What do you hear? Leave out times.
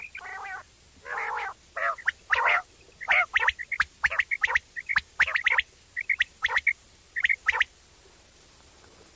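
Quail calling the 'wong wong' night call: a long run of rapid, short nasal notes, irregular in spacing.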